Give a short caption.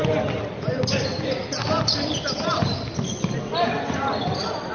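A basketball game on an indoor court: the ball bouncing on the wooden floor amid overlapping voices of players and onlookers calling out, with no clear words.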